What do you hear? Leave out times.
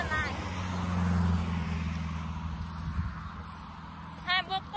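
A motor vehicle passing on the highway beside the cycle path.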